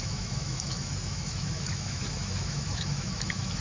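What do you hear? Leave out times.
Steady outdoor background noise: a low rumble and a high hiss, with a few faint clicks scattered through it.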